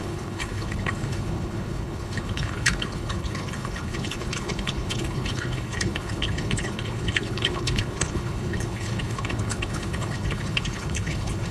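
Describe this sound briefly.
Badgers eating: many small, irregular crunches and clicks of food being chewed, over a steady low hum.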